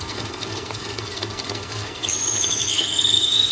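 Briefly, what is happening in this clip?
Metal lathe running while a twist drill in the tailstock chuck bores into a spinning brass piece.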